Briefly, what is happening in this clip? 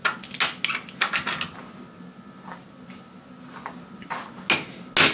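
Steel workpiece being seated in a milling-machine vise: scattered light metal clicks and knocks.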